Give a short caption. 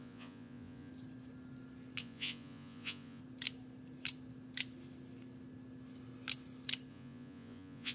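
Argus AA camera's shutter mechanism being worked over and over: a run of about two dozen sharp mechanical clicks, often in pairs or threes, the pattern of the shutter being cocked and fired to test it.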